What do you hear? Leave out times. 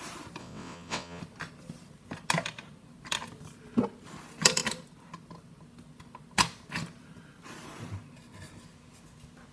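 Irregular light clicks and taps of metal PCB holders and a small circuit board being handled and fitted together on a bench mat, about a dozen in all and spread unevenly.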